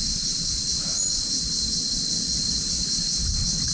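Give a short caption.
Steady high-pitched insect chorus with a fine, fast pulsing, over a faint low rumble.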